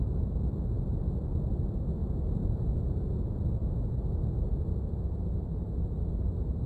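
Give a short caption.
Sci-fi spaceship cockpit ambience: a steady, deep brown-noise hum with most of its weight in the bass. Faint, thin, high tones hold steady above it.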